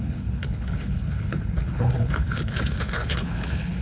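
Sneaker being worked apart by hand: light scrapes and clicks as the glued sole is pulled from the upper, a couple sharper near the middle, over a steady low hum.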